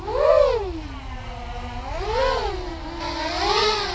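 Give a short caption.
ImpulseRC Alien 6-inch racing quadcopter in flight, its four KDE 2315 brushless motors and 6-inch propellers buzzing. The pitch repeatedly glides up and sinks back as the throttle is punched and cut.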